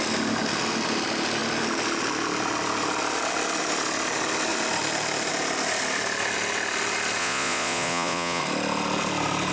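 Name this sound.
jigsaw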